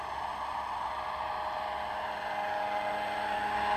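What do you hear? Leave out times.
Scale AS-350 700-size RC helicopter in flight, its drivetrain and rotors making a steady whir with several steady tones.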